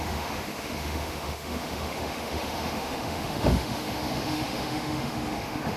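Storm water gurgling and welling up around a cast-iron manhole cover that the overloaded drain below has pushed up out of its frame, with a steady low rumble under it. A single thump about three and a half seconds in.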